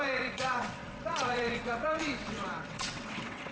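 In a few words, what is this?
ski poles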